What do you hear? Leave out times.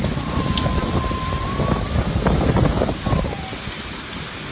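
Cyclone storm: strong wind buffeting the microphone over the rush of floodwater and heavy rain, in gusty surges.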